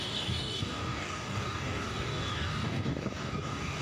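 Busy road traffic at a junction: motor scooters and other vehicles running, a steady dense rumble with a faint steady high tone through it.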